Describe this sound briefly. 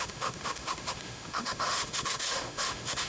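Fine-tip pen scratching across paper in quick short strokes while drawing lines.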